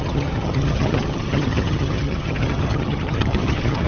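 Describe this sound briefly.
Mountain bike riding down a dirt flow trail: wind buffeting the camera microphone over tyre noise on the dirt, with frequent clicks and rattles from the bike.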